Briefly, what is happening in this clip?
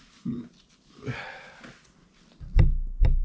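Metal parts clinking and scraping as a moped's brake pedal is worked onto its greased pivot shaft by hand.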